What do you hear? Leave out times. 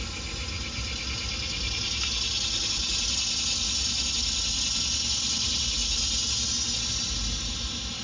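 Steady outdoor background noise.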